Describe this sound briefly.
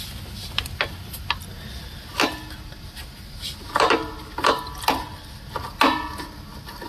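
Small metal parts of a motorcycle's drum-brake cable and adjuster clinking and knocking under hand work.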